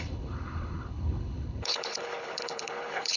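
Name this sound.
kitchen knife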